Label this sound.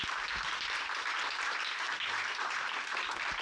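applause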